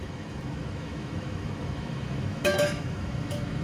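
A steel bowl clinks against a steel cooking pot as soaked rice is tipped into hot water, over a steady low rush. The loudest clink, with a short metallic ring, comes about two and a half seconds in, and a lighter one follows about a second later.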